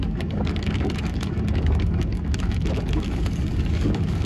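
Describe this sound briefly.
Heavy rain falling on a moving car, heard from inside the cabin over a steady low rumble of road and engine.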